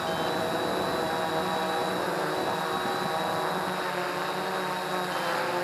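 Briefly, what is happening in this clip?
Quantum Nova quadcopter's motors and propellers whirring, recorded by its onboard camera.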